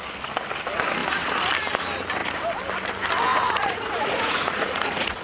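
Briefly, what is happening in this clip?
Outdoor ice hockey game: indistinct shouts and chatter of players and onlookers over skates scraping the ice, with an occasional sharp clack of a stick on the puck.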